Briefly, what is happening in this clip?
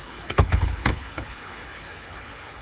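Two sharp clicks.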